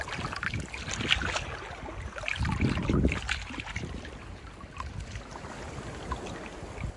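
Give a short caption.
Small waves lapping and sloshing irregularly against shoreline rocks, with a low wind rumble on the microphone.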